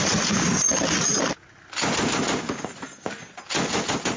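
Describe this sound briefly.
Mounted machine guns firing long, rapid bursts, several bursts with short gaps between them.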